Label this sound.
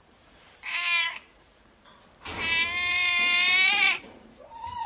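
cat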